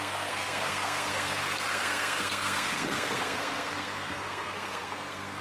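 A mountain stream and small waterfall rushing steadily, with a brief low thump about two and a half seconds in.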